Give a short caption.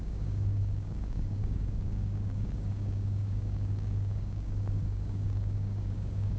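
Steady low hum with an even hiss over it: the background noise of an old film soundtrack, with no speech or distinct sound events.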